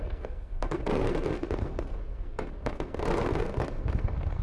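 Aerial fireworks going off in a dense barrage: many sharp bangs over continuous crackling that swells and eases every couple of seconds.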